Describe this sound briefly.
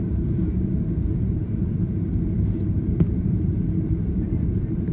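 Steady low rumble of an airliner heard from inside the cabin as it taxis after landing, with a few faint clicks and knocks.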